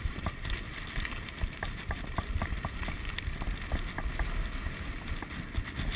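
Skiing or snowboarding edges scraping over hard-packed groomed snow at speed: a steady rushing hiss with scattered sharp clicks, and wind on the microphone.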